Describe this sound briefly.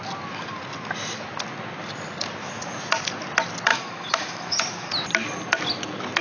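A flat piece of wood chopping down on cone-shaped sea snail shells resting on a wooden plank, cracking them.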